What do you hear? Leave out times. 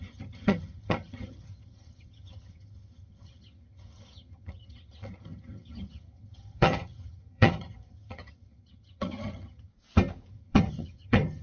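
Meat cleaver chopping a raw whole chicken into pieces on a wooden cutting board set on a metal tray: single sharp chops in irregular bursts.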